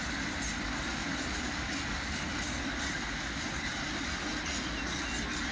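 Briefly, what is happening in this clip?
A string of freight wagons rolling slowly along the track while being shunted by an SM42 diesel-electric shunting locomotive, giving a steady, even rumble of wheels on rail with a faint thin squeal held underneath.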